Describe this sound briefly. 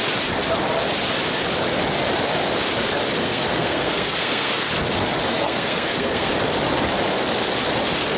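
Wind buffeting the microphone over the rush of sea water along the hull of a passenger ship under way: a steady, loud rushing noise with no breaks.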